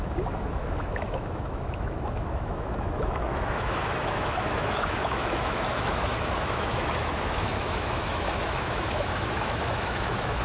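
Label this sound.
stream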